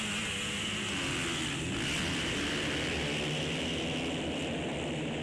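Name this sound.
motorcycle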